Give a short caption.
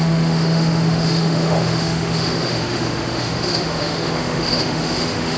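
Crickets chirping steadily, a continuous high pulsing trill, over a steady low hum.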